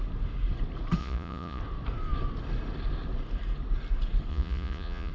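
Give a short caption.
Sea water lapping and splashing around a stand-up paddleboard, with wind noise on the microphone.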